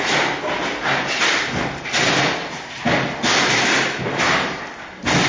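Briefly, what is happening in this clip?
Handling noise from a photocell unit being worked in the hands close to the microphone: about eight sharp thuds and rustles, each dying away quickly.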